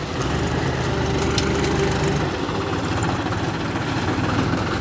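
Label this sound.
tractor engine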